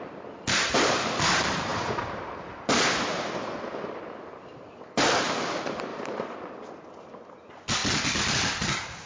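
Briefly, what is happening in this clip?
Fireworks display.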